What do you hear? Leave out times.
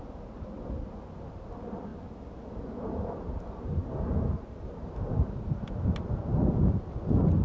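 Wind buffeting the microphone.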